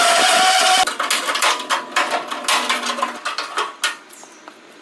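Hand-held pneumatic cutting tool cutting through the rusted sheet metal of a pickup's bed side, a loud steady hiss and whine that stops suddenly about a second in. A series of light metallic clicks and clatters follows for about three seconds.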